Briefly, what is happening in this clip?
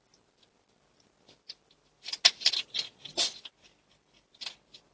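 Hedgehog crunching dry food from a bowl.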